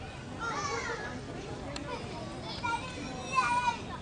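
Young girls chatting in high voices, a short phrase about a second in and more talk near the end, over a steady background hum of outdoor noise.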